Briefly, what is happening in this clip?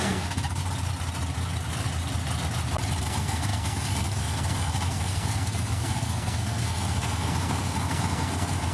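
Two drag-racing cars' engines rumbling at the starting line, revved up and down a few times while staging.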